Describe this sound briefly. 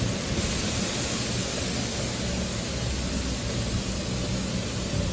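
Mark VII touch-free automatic car wash spraying a car with its overhead arch jets during the pre-soak stage: a steady hiss of spray over a low machinery rumble.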